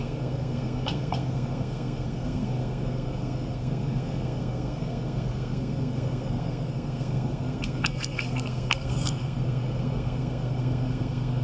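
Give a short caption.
Steady low electrical hum with a light hiss from bench lab equipment.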